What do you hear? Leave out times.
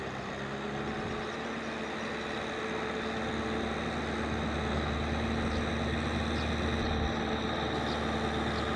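Tractor diesel engines running steadily under load while pulling rotary tillers through flooded paddy mud.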